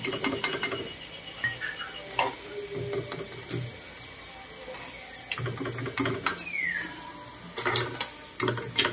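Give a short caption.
Metal kitchen tongs clicking and scraping against a wok as deep-fried pilipit are turned and lifted out of hot oil.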